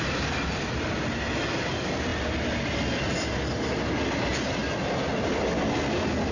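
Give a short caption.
Freight train cars rolling past.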